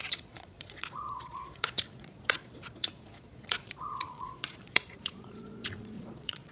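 Close-miked chewing with wet mouth clicks and smacks as a person eats rice and fish soup from a spoon. A short whistled note recurs about every three seconds, and there is a brief low hum around five and a half seconds in.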